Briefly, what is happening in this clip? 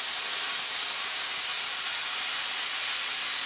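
Flame Weld 50-amp pilot-arc plasma cutter cutting through steel sheet: the arc and air jet start suddenly and run as a steady hiss.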